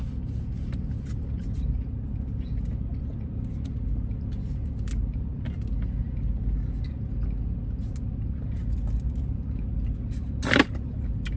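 Car engine idling, a steady low rumble heard inside the cabin, with scattered small clicks and a sharp crackle about 10.5 seconds in.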